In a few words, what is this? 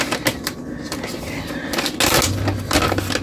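food packaging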